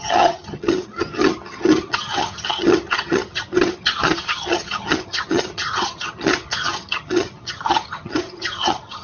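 Hard ice being chewed in the mouth: a steady run of sharp, crackling crunches, about two to three strong bites a second.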